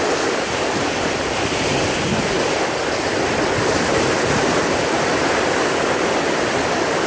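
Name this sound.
ocean waves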